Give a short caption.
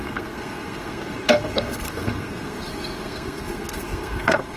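A small hooked fish is lifted from the water on the line and grabbed by hand, with a few sharp knocks and clicks.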